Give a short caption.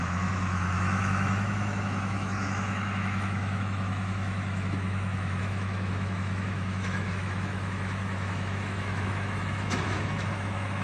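John Deere tractor engine running steadily under load while driving a rotary cutter (bush hog) through brush, a constant low drone. A few brief sharp ticks stand out.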